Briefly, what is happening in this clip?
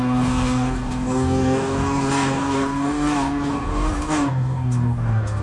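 Kia Picanto GT Cup race car's 1.0-litre turbo three-cylinder engine heard from inside the cabin at racing speed.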